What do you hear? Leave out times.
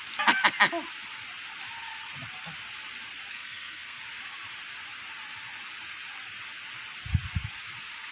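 Steady outdoor hiss of river ambience.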